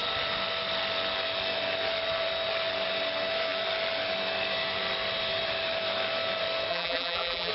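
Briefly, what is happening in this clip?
Electric motor and rotor of a small RC Bell UH-1 Huey model helicopter whining steadily in flight, its pitch wavering slightly.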